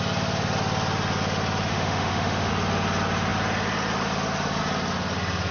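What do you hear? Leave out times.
Husqvarna riding lawn mower's engine running steadily with a deep hum.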